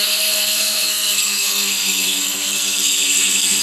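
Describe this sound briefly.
A few short scraping strokes.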